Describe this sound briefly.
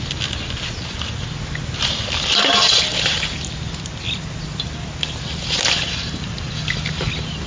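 Live fish thrashing and splashing in a steel bowl of water.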